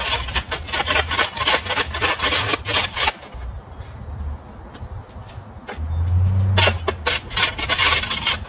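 A loud scrape at the very start, then a run of quick scraping strokes for about three seconds, and another run near the end with a brief low hum just before it.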